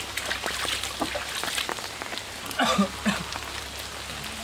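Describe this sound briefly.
Rain falling steadily, with many scattered drip clicks.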